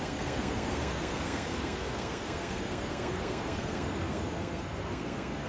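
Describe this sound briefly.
Pacific Ocean surf.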